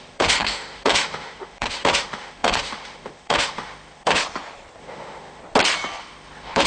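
1911-style pistol firing a string of about a dozen shots in singles and quick pairs, with pauses of up to a second and a half between them; each crack is followed by a short echo.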